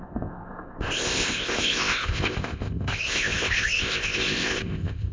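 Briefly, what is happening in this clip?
A brushless RC rock buggy crawling over dirt clods. Its tyres knock and crunch on the clods.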